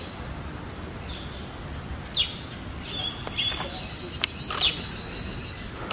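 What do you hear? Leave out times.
A steady, high-pitched insect drone throughout.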